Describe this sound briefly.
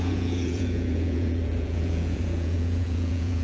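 Traffic passing on a rain-soaked road: tyres hiss through the water as cars go by, about three passes, over steady rain.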